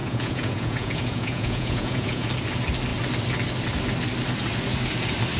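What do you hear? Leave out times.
Steady sizzling of food frying in hot pans: salmon fillets searing skin-side down.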